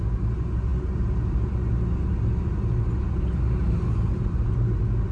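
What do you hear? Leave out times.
A car driving on city roads, with a steady low rumble of engine and tyres heard from inside the cabin.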